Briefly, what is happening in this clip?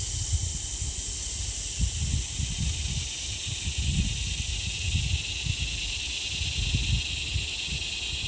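Steady chorus of insects.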